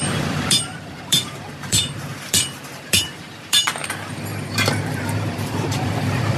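Sledgehammer blows on the end of a steel truck leaf spring resting on a steel block: about seven sharp metallic clangs at an even pace, a little over half a second apart, each ringing briefly. The hammering stops about four seconds in.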